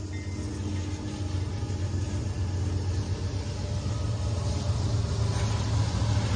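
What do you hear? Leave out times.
Norfolk Southern freight train approaching and passing a grade crossing, led by remanufactured GE AC44C6M diesel locomotives.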